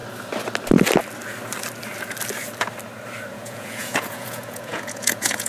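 Two loud knocks about a second in as a shrink-wrapped plastic DVD case is handled, then a run of light clicks and crinkles near the end as a serrated knife starts cutting the case's plastic shrink-wrap.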